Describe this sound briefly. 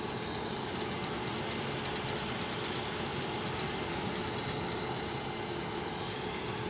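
Claas Lexion combine harvester working through standing grain: a steady, loud drone of engine and threshing machinery.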